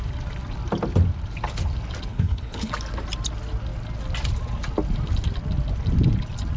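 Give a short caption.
Water lapping at a small boat's hull over a steady low rumble, with scattered knocks and clicks from gear being handled aboard.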